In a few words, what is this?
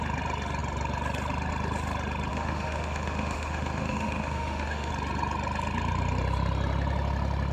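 tractor engine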